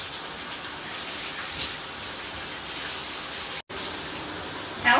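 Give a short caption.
Water running into a bathtub from a tap or shower, a steady hiss.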